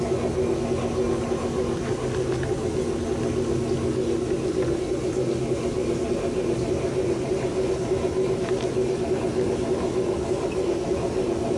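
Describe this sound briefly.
Bachmann three-truck Shay model locomotive running on a garden railway with a steady droning hum.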